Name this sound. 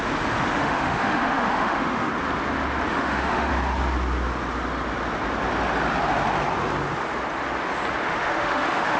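car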